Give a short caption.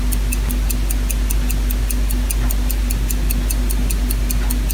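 Swiss FHF (Fontainemelon) 15-jewel pocket watch movement ticking, a faint, rapid, even tick of the running escapement, over a steady low hum.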